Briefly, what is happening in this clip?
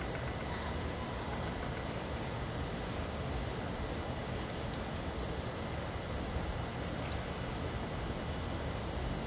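A steady, high-pitched chorus of crickets trilling without a break.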